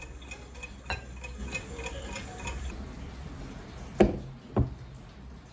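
A plastic cup of iced coffee set down on a wooden coaster: two knocks about half a second apart, the first louder, a little past the middle. Before it, faint regular ticking and a single light click.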